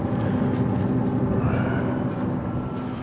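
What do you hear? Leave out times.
A steady low hum.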